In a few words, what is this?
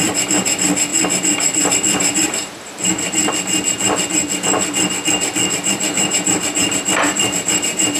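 file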